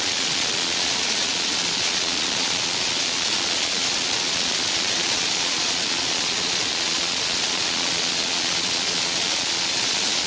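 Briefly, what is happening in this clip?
Steady rush of large whitewater rapids in a river running at very high water, over 11,000 cfs.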